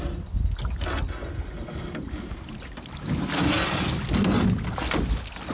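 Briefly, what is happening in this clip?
Water slapping against a small boat under a low rumble of wind.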